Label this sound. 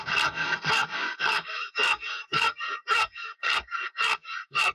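hand saw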